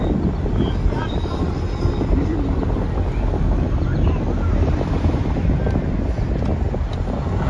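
Car driving slowly, heard from inside the cabin: a steady low road and engine rumble with wind noise.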